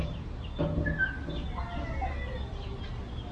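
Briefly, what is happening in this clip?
Scattered bird calls in the background, clucking like hens, with a few sharp clicks and taps as hands work an adhesive gasket into the metal edge of a smoker lid.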